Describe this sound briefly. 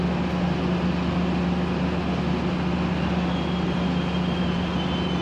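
Diesel-electric locomotive engine idling close by: a loud, steady low drone that does not change.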